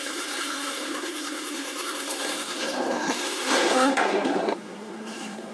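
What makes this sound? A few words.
drill press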